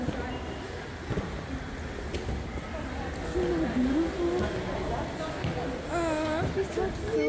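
Indistinct voices talking in short spells, with a few sharp clicks scattered between them over a steady low background rumble.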